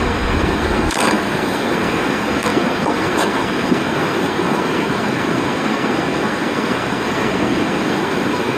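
Steady rush of a river. A sharp knock comes about a second in, followed by a few lighter clicks over the next couple of seconds.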